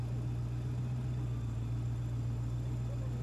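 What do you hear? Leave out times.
Ford 302 V8 idling steadily, a smooth, even hum.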